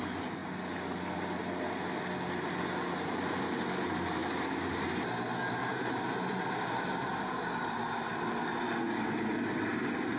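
Off-road 4x4 engines running under load while wading a deep river ford, with water washing around the bodies. The sound changes abruptly about five seconds in, where one vehicle gives way to another, a UAZ.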